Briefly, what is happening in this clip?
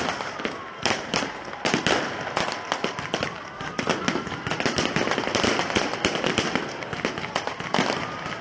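Fireworks going off without pause: dense bangs and crackles, with several rising whistles, over a crowd's voices.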